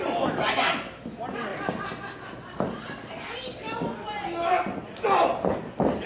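Voices of spectators and ringside people shouting and talking over one another, with one sharp smack a little under three seconds in.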